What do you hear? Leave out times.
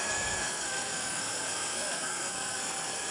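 Jet turbine running steadily on the ramp: an even rush with several steady high whine tones on top.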